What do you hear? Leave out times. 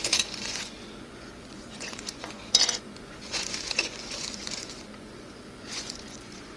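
Loose plastic and chrome-plated model kit parts clicking and clattering against one another and the tabletop as they are picked up and sorted by hand. Irregular sharp clicks come between short stretches of shuffling.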